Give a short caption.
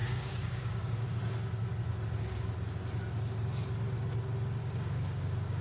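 Road vehicle's engine running steadily while driving on a rain-wet road.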